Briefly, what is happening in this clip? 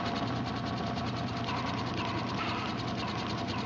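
Machinery running steadily: a fast, even clatter of clicks over a low hum.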